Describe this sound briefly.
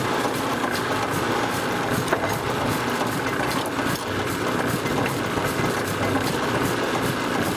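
Chandler & Price platen letterpress running steadily, with a dense run of regular mechanical clicks and clatter as the platen opens and closes on each hand-fed card for debossing.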